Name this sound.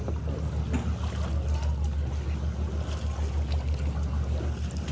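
boat engine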